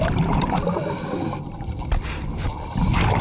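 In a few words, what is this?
water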